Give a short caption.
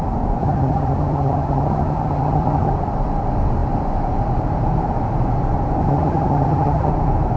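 Steady road and wind noise heard inside the cabin of a Kia Optima plug-in hybrid driving at highway speed, mostly a low rumble from the tyres.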